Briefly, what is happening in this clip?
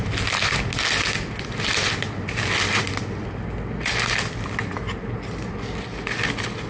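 Irregular clicks and crinkling from material being handled, over a low steady hum.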